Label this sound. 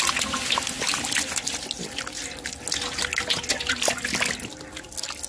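fish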